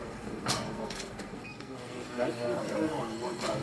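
Indistinct voices of people talking in the background in a small room. There is a short sharp click under a second in and a brief faint beep near the middle.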